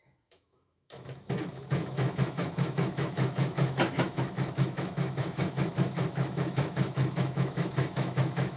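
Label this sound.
embroidery machine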